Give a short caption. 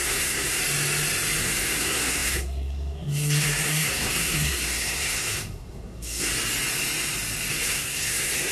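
Aerosol spray paint can spraying in three long hissing bursts.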